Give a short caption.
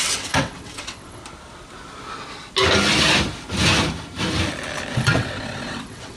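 Metal sheet pan knocking and scraping as it is lifted off a stovetop and slid onto an oven rack.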